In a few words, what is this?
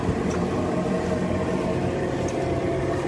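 boat engine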